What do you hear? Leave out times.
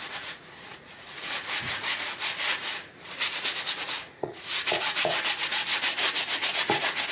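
A paper napkin rubbed by hand over a painted wooden shelf tier.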